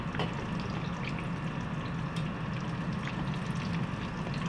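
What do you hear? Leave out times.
Breaded zucchini sticks shallow-frying in hot oil in a small frying pan: a steady sizzle with many small crackles and pops, as the pieces are turned over with tongs.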